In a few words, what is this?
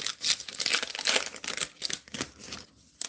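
wrapper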